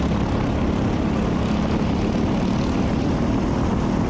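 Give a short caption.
Briggs & Stratton LO206 four-stroke single-cylinder kart engine running hard under racing load.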